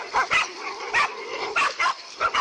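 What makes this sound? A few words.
dog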